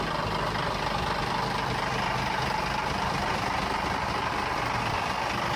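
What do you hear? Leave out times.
Vintage Scania 80-series tractor unit's diesel engine idling steadily.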